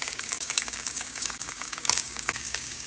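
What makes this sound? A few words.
frying steak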